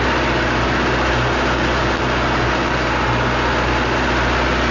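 Mahindra Arjun Novo 605 tractor's 57 hp turbo diesel engine, with a modified fuel pump, running steadily under load as it pulls a disc harrow through the soil.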